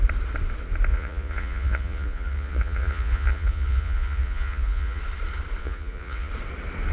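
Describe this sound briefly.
Wind buffeting an action camera's microphone while skiing down a groomed piste, a steady low rumble that swells and fades with speed, over the hiss of skis running on the snow.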